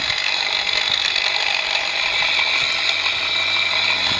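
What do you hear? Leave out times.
Lego Technic 4x4's motor and plastic gear train whirring steadily with a ratcheting gear chatter as the model drives over a rough dirt path.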